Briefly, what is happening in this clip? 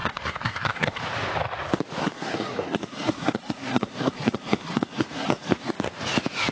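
Fireworks display.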